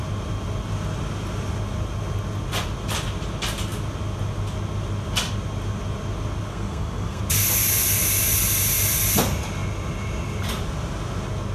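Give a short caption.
JR Hokkaido 721 series electric train running, heard from inside the carriage: a steady rumble and hum.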